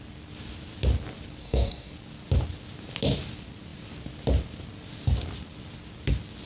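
Nike Air Force sneakers stepping on a wooden floor: about seven short thuds of the soles, roughly one a second, the one near the middle the loudest.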